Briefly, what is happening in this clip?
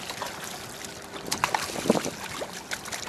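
A hooked striped bass thrashing at the water's surface beside the boat.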